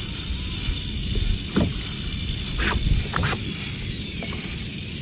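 Water washing against a kayak hull, with wind on the microphone and a few short splashes or knocks about halfway through.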